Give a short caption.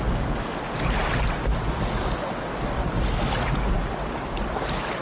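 Wind buffeting the microphone outdoors: a deep rumble with rushing gusts that rise and fall.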